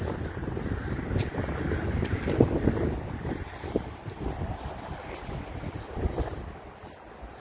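Wind buffeting the microphone: an uneven, gusty rumble that eases off near the end.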